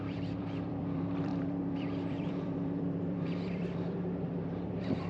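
Steady low engine drone, even in pitch throughout, with short scratchy sounds every second or so over it.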